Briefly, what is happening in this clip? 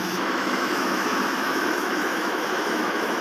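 Compressed-air gravity-feed paint spray gun hissing steadily as it sprays grey paint, with a machine running in a steady low hum underneath.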